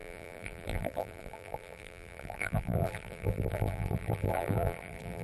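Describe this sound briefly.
Water noise heard through a submerged diving camera: irregular swishing and gurgling as the diver swims.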